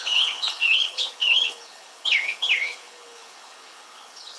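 A songbird singing: a quick run of short whistled notes that slide up and down, about seven of them, stopping about three seconds in.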